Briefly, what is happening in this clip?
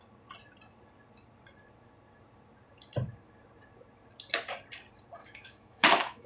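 A cardboard tea box being handled and opened on a wooden table: scattered taps and clicks.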